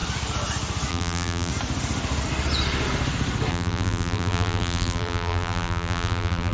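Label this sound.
motorcycle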